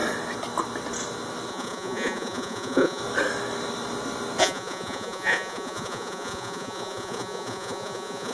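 Steady electrical room hum with a few faint, short handling noises and one sharp click about four and a half seconds in.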